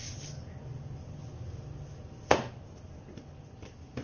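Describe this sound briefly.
Hands rubbing and patting a block of floured puff pastry dough on a countertop, with soft brushing sounds.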